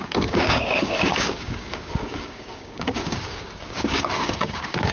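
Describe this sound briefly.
Irregular clicks and knocks from the blend door inside a Ford Crown Victoria's HVAC heater box, the sign of a failing blend door.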